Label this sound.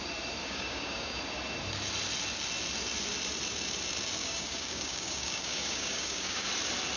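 welding arc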